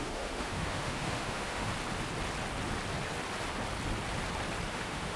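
Steady loud rushing noise of wind buffeting the microphone over open water, with a ragged, fluttering low rumble and no distinct events.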